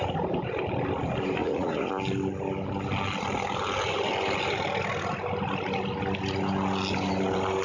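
Hughes 500D helicopter flying low close by: loud, steady running of its turbine engine and main rotor, a constant hum of several held tones over a noisy wash.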